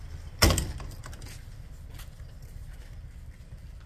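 A portable toilet's plastic door banging shut once, a sharp loud bang about half a second in, over a steady low rumble.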